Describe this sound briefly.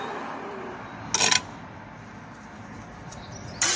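Steel brick trowel scraping and knocking on fresh sand-and-cement mortar on top of a brick pillar.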